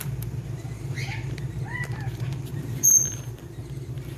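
A few faint chirps, then one short, sharp, high-pitched chirp a little after the middle, over a steady low hum and faint scattered clicks.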